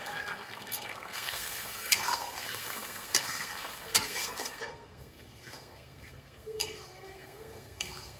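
A flat metal spatula stirs chicken and spices in an iron karahi over sizzling oil, with several sharp clinks of the spatula against the pan. About halfway through the sizzling and scraping drop to a quieter level.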